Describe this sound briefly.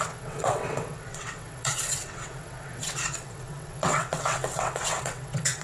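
Metal spoon stirring a thick mawa and mango-pulp mixture in a stainless steel bowl, with irregular clinks and scrapes of spoon against the bowl.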